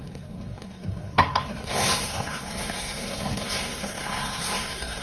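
A steel ladle stirring milk and sago pearls in a hot stainless steel pan. It clicks once against the pan about one and a half seconds in, then scrapes and stirs over a steady hiss.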